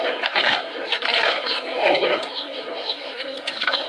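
A hand sloshing and swishing through a plastic bucket of foamy soapy water, with irregular small splashes.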